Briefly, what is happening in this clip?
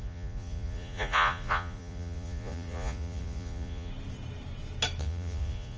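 Kitchen utensils clinking against a ceramic plate as spices are measured out for a coating mix.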